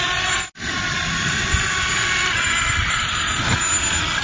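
Toy RC excavator's small electric motors whirring steadily as its plastic tracks drive it across sand. The sound cuts out for a moment less than a second in, then carries on.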